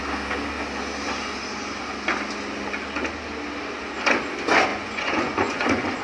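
Kobelco hydraulic excavator running steadily while it loads a dump truck, with a string of knocks and thuds from about two seconds in, loudest past the middle, as the bucket tips soil and stones into the truck's steel bed.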